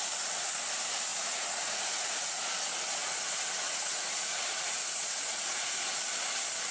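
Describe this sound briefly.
Boiler safety valves of BR(S) rebuilt Bulleid Light Pacific steam locomotive 34046 Braunton blowing off: a loud, steady, high-pitched hiss of escaping steam. It means the boiler is at full working pressure.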